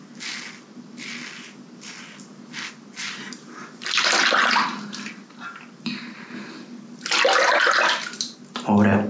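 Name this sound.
safety razor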